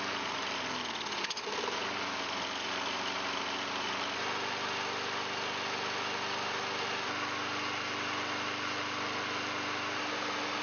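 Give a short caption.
Small carbureted engine with a see-through cylinder head running on jet fuel (mostly kerosene), with a fast, even clatter.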